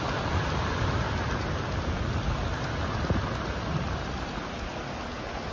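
Steady, even rushing noise that eases a little toward the end.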